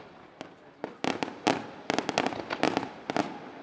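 Aerial firework shells bursting: a run of sharp bangs and cracks, scattered at first and then thickening into a dense volley about a second in, which thins out near the end.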